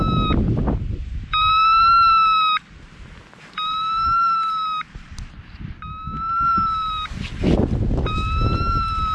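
Hunting dog's beeper collar sounding long, even beeps about every two seconds in point mode, signalling that the pointer is standing on point. Wind rumbles on the microphone at the start and again near the end.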